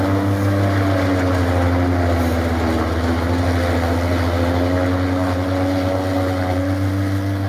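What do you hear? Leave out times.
Tractor engine driving a forage chopper that is shredding dry corn stalks, running steadily under load.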